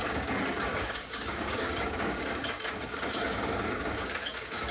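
Refrigerator crushed-ice dispenser running: a motor grinding, with a dense clatter of small clicks as crushed ice comes out.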